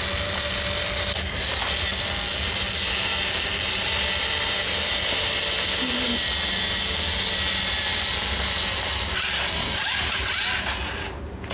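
Toy power drill running with a steady ratcheting whir, pressed against a plastic toy front loader. Near the end it stops, with a few plastic clicks and knocks, then a short lull.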